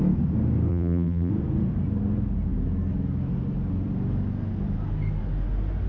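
A steady low rumble with indistinct voices over it.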